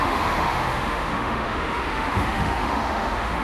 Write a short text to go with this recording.
The soundscape of today versus the soundscape of a memory…This is a recording I made today of the place where I used to go to elementary school. What you hear now is medium traffic, rhythmic, mostly made out of small cars and vans. Twenty years ago it was very different, there was no diverting route in my town for heavy traffic so lorries used to drive through this very street. There used to be a tram line as well carrying people from one end of the city to the other (later it was dismantled). The rhythm was much more syncopated as heavy traffic was not all throughout the day, but was noisy, loud and low-frequency-based. The tram was the constant, with its metallic overtones. Now all of these are just sonic memories, sonic flashbacks that the mind brings when all it can hear is traffic, traffic, traffic. Recorded with Zoom H2n in surround mode